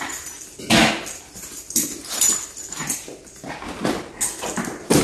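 A Pomeranian dog whimpering softly, with scattered knocks and rustles of things being handled; the loudest is a thump about a second in.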